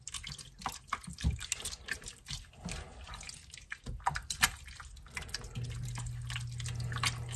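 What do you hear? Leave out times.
Wooden spoon stirring a wet, chunky chicken chili in a pot, with squelching and irregular knocks of the spoon against the pot.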